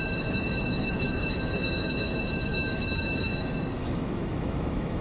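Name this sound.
vehicle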